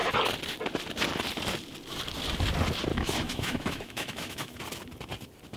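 A black Labrador retriever bounding through deep snow: irregular crunching and thudding footfalls, with a sharp thump right at the start. The footfalls thin out over the last couple of seconds.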